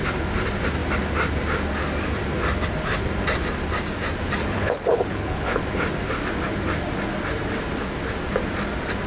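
A pen scratching over the mask's surface in quick short drawing strokes, several a second, over a low steady hum. One sharp click comes about four and a half seconds in.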